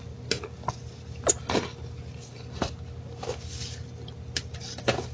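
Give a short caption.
Crunchy oats-and-honey granola bar crunching.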